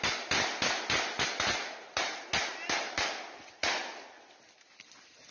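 Gunfire: a rapid, irregular series of about a dozen close shots, roughly three a second, each ringing out briefly. The shots stop about three and a half seconds in.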